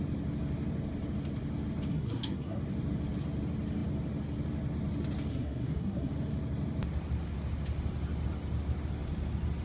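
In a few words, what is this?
train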